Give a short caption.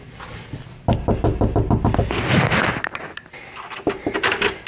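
A fist knocking on a hotel room door.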